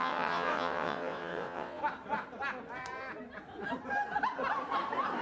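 Sitcom studio audience laughing, many voices overlapping in a dense mass.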